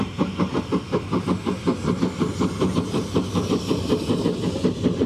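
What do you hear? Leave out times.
Steam locomotive working, its exhaust beats coming fast and regular and growing louder.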